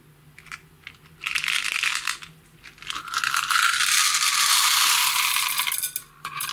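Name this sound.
beads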